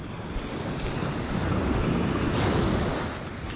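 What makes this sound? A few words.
ocean waves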